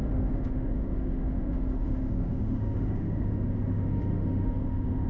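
Airbus A321-211's CFM56 turbofan engines at takeoff power, heard inside the cabin beside the wing during the takeoff roll. A loud, steady rumble carries several steady engine tones, and the low part of the rumble grows stronger about halfway through. Two faint clicks come through, about a second in and near the end.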